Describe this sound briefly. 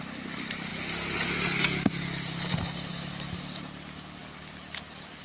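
A small motor scooter's engine running as it approaches and passes close by, with tyre hiss on the wet road.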